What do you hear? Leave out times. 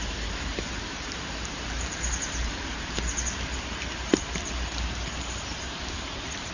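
Steady rain falling, an even hiss with individual drops ticking sharply on a surface.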